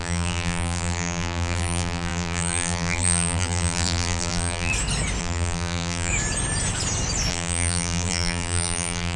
Starlings on Winter evenings in a tree at St. Mary's Butts, Reading, UK - Roosting Starlings
I had noticed on several trips into town that of an evening a certain tree fills with roosting Starlings. The noise is quite amazing of these tiny birds, all gathering in the tree together. In Winter their collected voices offer a sonic brightness to countenance the dismal grey and early darkness of the evenings. To make this recording I stood underneath the tree, very still, listening to the birds congregating in this spot. You can hear also the buses that run past the church yard where the tree stands, and pedestrians walking on the paths that flank it. Recorded with the on board microphones of the EDIROL R-09.